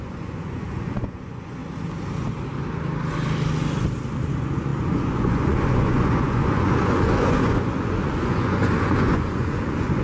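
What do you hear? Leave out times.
Airbus A330-900neo's Rolls-Royce Trent 7000 turbofans at takeoff thrust, growing steadily louder as the airliner rolls down the runway and climbs out.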